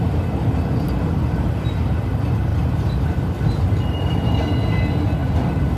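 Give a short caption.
Long freight train of autorack cars rolling slowly past a grade crossing: a steady low rumble of wheels on rail.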